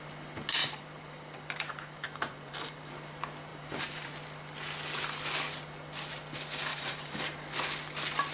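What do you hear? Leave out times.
Objects being handled.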